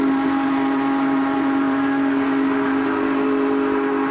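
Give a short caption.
Union Pacific Big Boy 4014's steam chime whistle sounding the grade-crossing signal: two long blasts, one short, one long, a loud chord of several steady tones. Before it, the rumble of a passing train fades away.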